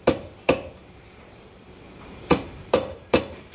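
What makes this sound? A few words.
fish cutting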